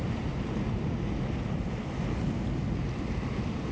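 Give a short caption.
Strong wind buffeting the microphone over a steady wash of breaking waves and surf in rough, choppy water.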